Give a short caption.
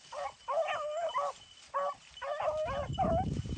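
Beagles baying on a rabbit's trail: a run of short, high, yelping bays in quick succession as the hounds work the scent.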